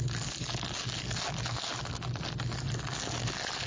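A hockey card pack's wrapper being torn open and crinkled by gloved hands: a continuous crackle with many small sharp crinkles.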